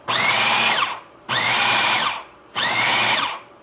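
Food processor with a metal blade pulsing an egg and cheese batter: three short runs of the motor, each under a second and about a second and a quarter apart, the whine rising as the blade spins up and dropping as it stops.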